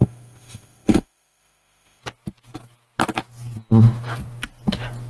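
Sparse small plastic clicks and taps from handling a laptop's screen bezel and lid while a loose plastic piece is pried back into place.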